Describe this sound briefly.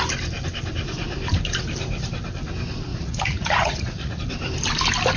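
Husky panting steadily, with brief splashes and sloshes of bathwater now and then as a hand scrubs her.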